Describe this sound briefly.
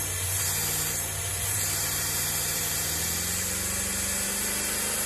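1998 Jeep Grand Cherokee 5.9 Limited's 5.9-litre V8 idling on its own but running rough, a sign that it is still misfiring.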